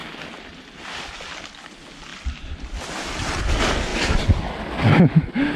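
Footsteps crunching and rustling through dry leaf litter, an uneven scuffing that grows louder after the first couple of seconds.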